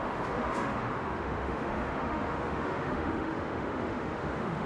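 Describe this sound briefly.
Tram running along its track, heard from aboard: a steady rumble of wheels on rails and running noise.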